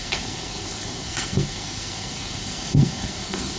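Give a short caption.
Light knocks and clicks of a circuit board being clamped into the metal alligator clips of a helping-hands stand and the stand being handled.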